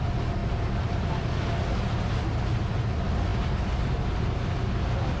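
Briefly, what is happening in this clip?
Motorboat running steadily at speed, its engine noise mixed with the rushing, churning wake behind the stern and wind buffeting the microphone.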